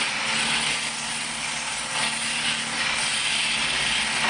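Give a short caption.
Wood lathe running with a turning tool cutting a spinning wooden spindle: a steady hiss of shavings over the low hum of the lathe motor.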